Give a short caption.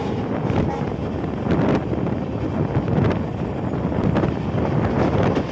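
Express train running at speed, heard from an open coach door: a steady rush of wheels and wind.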